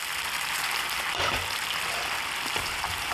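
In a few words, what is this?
frying pan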